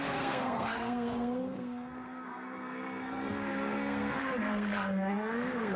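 Rally car engine held at high revs on a gravel stage, its note mostly steady, dipping and rising again near the end. Twice there is a hiss of gravel and tyre noise as the car comes through.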